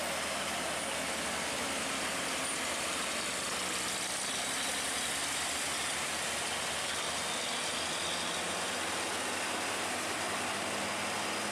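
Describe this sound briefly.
Heavy truck engines, among them a fuel tanker's, running at low revs as the trucks crawl through a steep hairpin bend, over the steady hiss of heavy rain.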